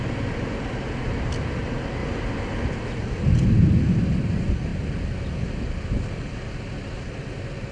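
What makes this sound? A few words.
thunder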